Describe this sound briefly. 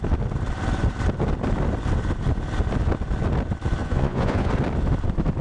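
Auto-rickshaw's small engine running as it drives along, heard from inside the open cab with a fast, even buzz.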